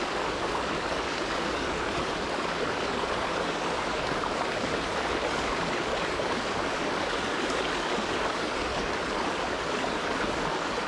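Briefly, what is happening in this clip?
Steady rush of a shallow river riffle running over stones.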